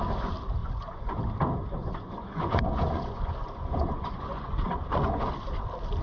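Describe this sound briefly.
Wind buffeting the microphone on an open boat at sea, with irregular splashes and knocks from the water alongside.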